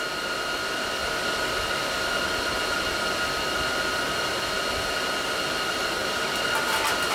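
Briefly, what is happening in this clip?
Welding on sheet-metal repair panels.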